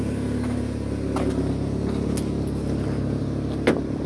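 Mitsubishi Eclipse's engine idling steadily. A sharp click near the end as the driver's door is opened.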